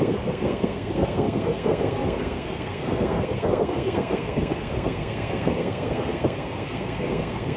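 Steady wind buffeting the microphone on the open deck of a moving river tour boat, over the rush of water past the hull.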